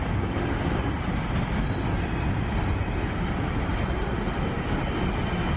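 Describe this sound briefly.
Freight train of loaded container wagons rolling past on the rail line, a loud steady rumble of wheels and wagons.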